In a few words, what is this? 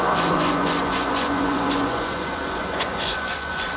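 dental handpiece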